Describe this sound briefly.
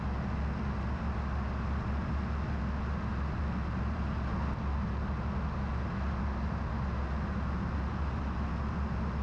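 Apollo Fox ultralight's engine and propeller running steadily under a loud rush of air over the wing.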